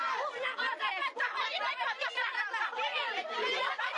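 A group of women's voices talking and calling out at once, loud and overlapping so that no single speaker stands out.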